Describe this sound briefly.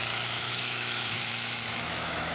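Off-road 4x4 race vehicle's engine running hard and steadily.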